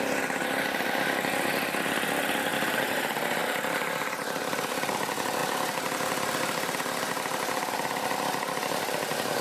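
Single-cylinder, air-cooled Villiers petrol engine on a 1950s reel lawn mower idling steadily.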